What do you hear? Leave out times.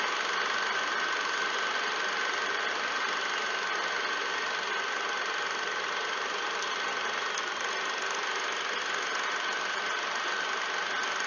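Film projector running: a steady mechanical whirring and clatter with a constant high tone, unchanging throughout.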